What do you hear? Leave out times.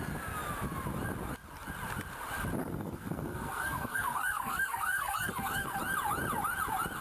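An emergency vehicle's siren over street traffic and wind noise.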